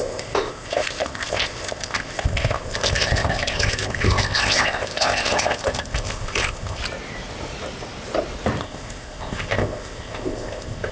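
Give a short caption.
Milk pouring into an aluminium pot of milky mixture while a silicone spatula stirs it, the liquid splashing and sloshing with small clicks of the spatula against the pot.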